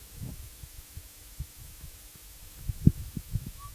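Low, irregular rumbling thuds on the microphone, like wind buffeting it, with one short sharp knock about three seconds in.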